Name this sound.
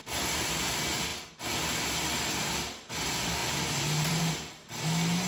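blender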